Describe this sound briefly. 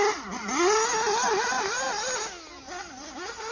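Radio-controlled cars driving on a track, their motors whining up and down in pitch with the throttle.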